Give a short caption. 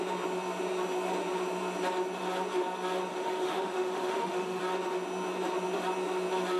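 Router motor on a gunstock duplicating carver running with a steady whine while cutting English walnut.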